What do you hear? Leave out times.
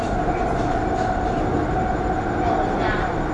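Elevated metro train running, heard from inside the passenger car: a steady rumble of running noise with a steady whine over it.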